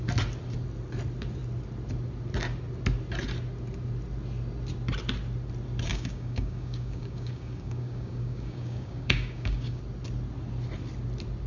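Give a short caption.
Fingers picking up and flipping pieces of pounded raw dove breast on a plastic cutting board.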